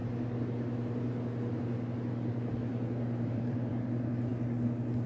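A steady low hum, like an appliance or motor running in the room. There is a short rustle of handling at the start and a louder handling bump near the end as the camera is moved.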